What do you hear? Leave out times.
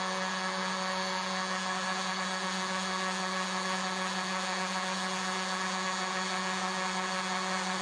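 Ridgid 18-volt orbital sander switched on.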